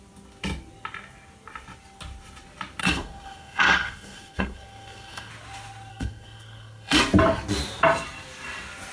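Wooden slats knocking and clattering against one another as they are handled and moved. There are a few separate knocks, the loudest about three and a half seconds in, then a quick run of knocks near the end.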